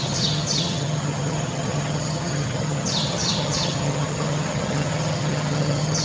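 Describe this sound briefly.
Outdoor nature ambience: a steady high-pitched insect drone.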